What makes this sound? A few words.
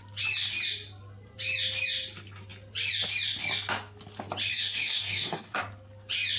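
bird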